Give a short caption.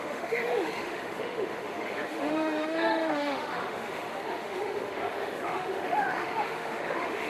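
Indistinct chatter of visitors' voices in a large exhibit hall.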